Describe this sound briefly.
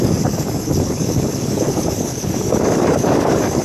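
Strong, gusty wind rushing and buffeting the microphone, with wind-driven waves washing on choppy water.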